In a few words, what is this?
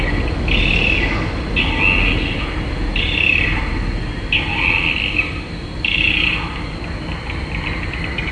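swiftlet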